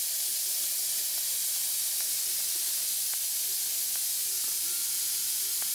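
5-inch gauge live-steam model of an LMS Princess Royal class Pacific, 46206, standing with steam hissing steadily. A few light clicks sound over the hiss.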